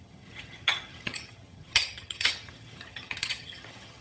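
Poles of a Summit ultra light pack-away camp chair being pulled from the frame's hub sockets and knocking together: a run of sharp clinks and clicks, the loudest about two seconds in.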